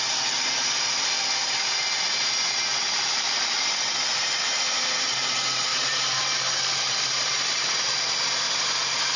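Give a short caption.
The 10 hp electric chainsaw of a Snik chainsaw mill ripping a pine log lengthwise, fed along the log automatically.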